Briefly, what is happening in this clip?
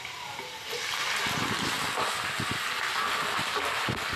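Chopped onions sizzling in hot mustard oil in a non-stick frying pan.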